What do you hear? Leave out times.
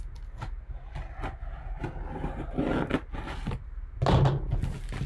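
A blade slicing through the sealing tape and plastic shrink wrap of a cardboard box, a scraping cut with small clicks and plastic crinkling.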